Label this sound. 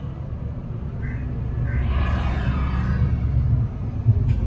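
engine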